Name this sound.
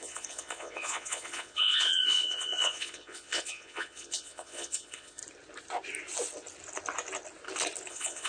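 rooster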